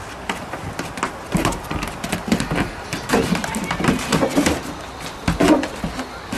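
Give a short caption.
Goat kids' small hooves tapping, clattering and scraping on the shingled wooden roof of a playhouse as they hop about, in short, irregular knocks.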